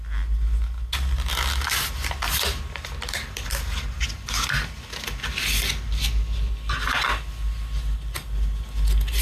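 Paper and cardboard packaging being handled by gloved hands: scattered soft rustles, slides and light taps, with sharper scrapes about halfway through and again about three-quarters of the way in.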